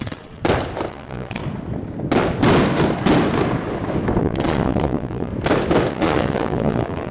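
Aerial firework shells bursting in a series of sharp bangs, coming several a second at the busiest stretch in the middle. Echoes and noise fill the gaps between them.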